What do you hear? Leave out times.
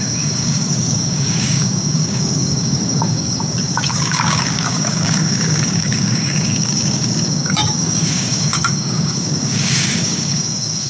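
Crickets trilling steadily as a constant high tone.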